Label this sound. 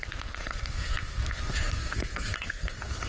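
rain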